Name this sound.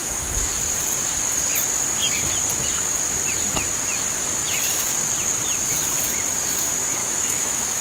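crickets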